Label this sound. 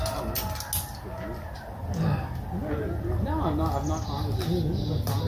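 voices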